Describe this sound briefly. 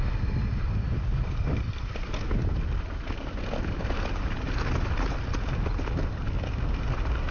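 Wind buffeting an action camera's microphone while riding: a steady, heavy low rumble with road noise underneath.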